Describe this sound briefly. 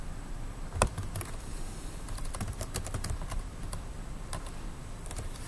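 Typing on a ThinkPad L440 laptop keyboard.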